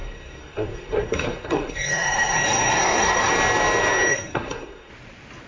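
Cordless drill/driver driving a screw into the plastic housing of a mini-split heat pump indoor unit: a few clicks as the bit is set, then a steady motor whine for about two and a half seconds that stops with a click.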